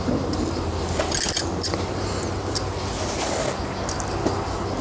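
Small, sharp clicks and ticks from a crochet hook and wool yarn being worked by hand, with a louder cluster of clicks about one and a half seconds in.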